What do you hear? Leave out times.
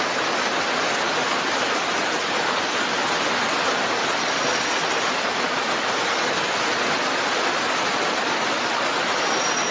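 Heavy rain falling steadily as a dense, even hiss.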